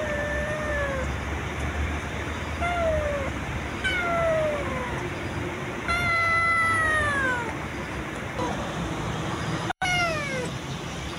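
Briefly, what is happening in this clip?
Kitten meowing over and over: about eight high meows that fall in pitch.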